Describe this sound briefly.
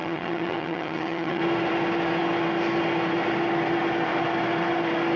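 Ryobi RBDS4601G belt and disc sander, a few clicks as it is switched on. It spins up to a steady motor hum with a rushing belt noise and runs while a lump of old hardened silicone is pressed against the moving belt to clean clogged dust out of the abrasive.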